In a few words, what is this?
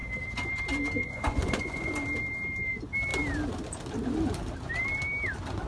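whistle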